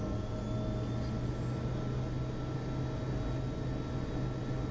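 Steady cockpit noise of a Learjet 45 on final approach with gear and flaps down: a rush of airflow over a steady low hum from its turbofan engines, with a few faint steady whining tones above.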